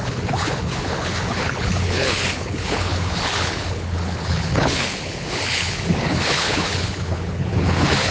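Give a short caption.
A small powerboat's engine drones steadily while the hull slaps through 3-to-5-foot seas.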